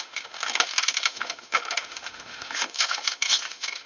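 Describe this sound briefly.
Hand work on PEX water lines at a plastic manifold: knocks, clicks and rustling as the pipes are pushed into their fittings and a ratcheting PEX crimp tool is closed on the stainless crimp rings.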